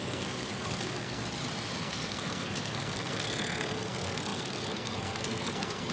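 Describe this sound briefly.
Märklin H0 model trains running on metal M-track: a steady rattle of wheels over the stamped-metal track.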